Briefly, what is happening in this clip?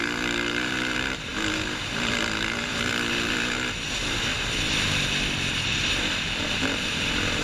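KTM 450 XC-F dirt bike's four-stroke single-cylinder engine under hard acceleration, its pitch climbing and dropping back with each gear change in two spells of throttle.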